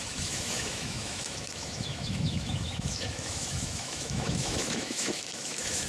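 Wind rumbling on the microphone, with dry grass crackling and rustling under footsteps and a few sharper snaps.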